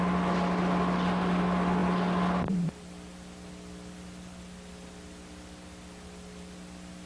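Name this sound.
electrical hum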